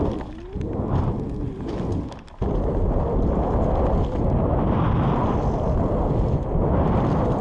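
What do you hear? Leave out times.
Downhill riding on a Nukeproof Scalp mountain bike over a dirt trail: wind rushing over a helmet-mounted action camera's microphone, mixed with tyre noise and bike rattle, swelling and dipping with speed.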